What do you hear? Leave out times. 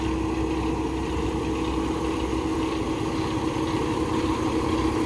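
Diesel engine of a 2017 Peterbilt 567 tractor idling steadily, a constant low hum with a steady tone.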